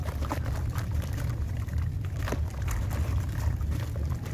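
A wet sand-cement chunk crumbling by hand into a tub of water: grit and crumbs drop and splash with water sloshing, and a couple of sharper splashes stand out about half a second and two and a half seconds in. A steady low rumble runs underneath.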